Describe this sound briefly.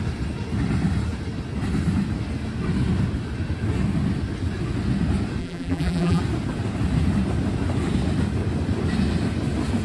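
Freight train rolling past: a steady low rumble from the train.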